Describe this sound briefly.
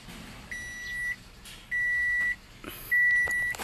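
Toyota Hiace's warning buzzer beeping with the ignition key on.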